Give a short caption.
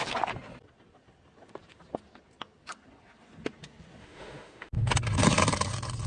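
Car tyre rolling over and crushing objects one after another.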